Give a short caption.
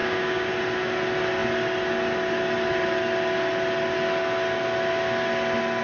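Shop vacuum running steadily, a loud whining drone with several held tones, used to suck rust sludge out of an old air compressor tank.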